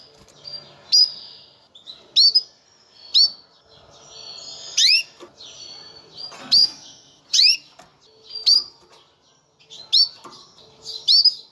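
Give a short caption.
Female canary giving its mating call.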